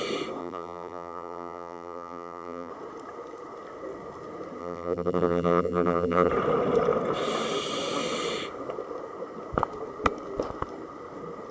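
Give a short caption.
Scuba diver breathing through a regulator, heard underwater.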